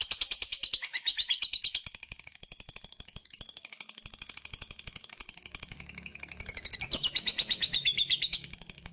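Lovebird giving a long 'ngekek', the rapid chattering trill prized by Indonesian fanciers: fast shrill notes, about ten a second, run on without a break and stop suddenly near the end.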